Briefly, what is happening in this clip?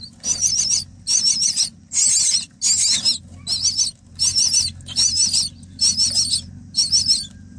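Common myna nestlings begging.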